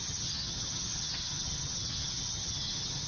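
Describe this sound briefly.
Outdoor insect chorus.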